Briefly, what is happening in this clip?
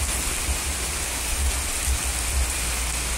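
Steady rain falling, an even hiss.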